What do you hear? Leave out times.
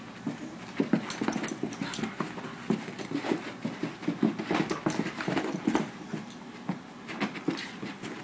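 Seven-month-old puppy spinning after its tail.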